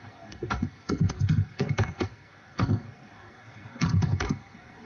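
Computer keyboard keystrokes while a password is typed: an uneven run of key presses for about two seconds, then a short quick burst of several keys about four seconds in.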